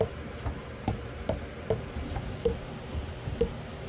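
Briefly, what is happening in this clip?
Alto saxophone keys pressed and released in turn.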